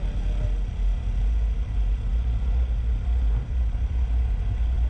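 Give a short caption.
Scooter riding along at road speed: a steady, loud low rumble of wind buffeting the microphone over the engine and road noise.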